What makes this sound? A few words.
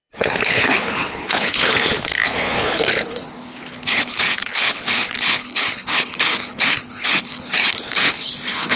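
spray can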